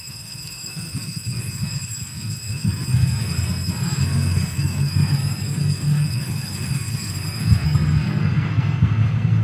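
Steady low rumble of background noise, with a thin high-pitched whine held steady through most of it and fading out near the end.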